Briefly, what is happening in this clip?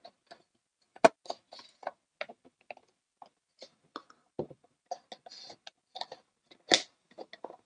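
A thin metal tool scraping and prying at the cardboard of a CPU retail box: irregular small clicks, crinkles and rubbing of card.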